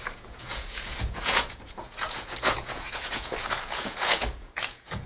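Plastic shrink wrap crinkling and tearing off a Panini Donruss hobby box of trading cards, then the cardboard lid opened and foil card packs rustling as they are lifted out: a continuous run of crackly rustles and small scrapes.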